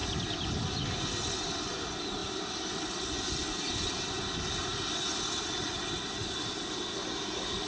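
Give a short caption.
Multirotor drone's motors and propellers whining steadily in a layered buzz.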